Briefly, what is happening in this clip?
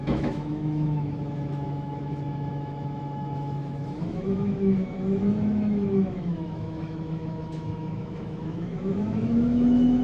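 Diesel engine and Voith automatic gearbox of an ADL Enviro 200 bus, heard from inside the saloon, with the gearbox whine unusually loud.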